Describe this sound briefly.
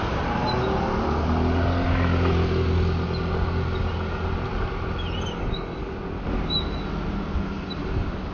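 A bicycle being ridden.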